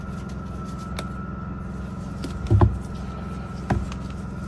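Soft, rotted kawara egg-laying log being broken apart by hand: a few crumbly cracks and knocks, the loudest about three seconds in, over a steady low hum.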